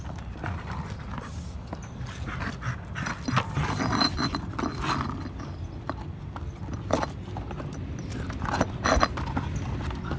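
Pit bull puppy playing with a bicycle tyre hung on a rope: paws scuffling, and the tyre scraping and knocking on the stone ground as the puppy grabs and tugs it, with a few sharper knocks near the end.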